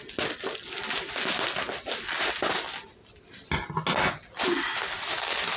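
Plastic bubble wrap rustling and crinkling as a package is unwrapped by hand. The rustling is uneven, with a louder crackle a little past halfway.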